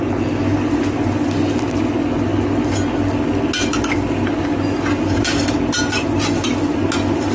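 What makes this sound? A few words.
ladle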